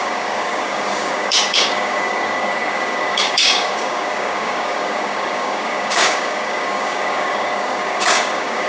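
DSLR camera shutter clicking six times, in two quick pairs and then two single shots, over a steady electrical hum.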